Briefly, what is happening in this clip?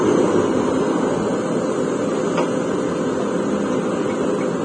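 Truck-mounted borewell drilling rig drilling, its air-driven down-the-hole hammer making a dense, steady hammering rattle over the rig's engine and compressor.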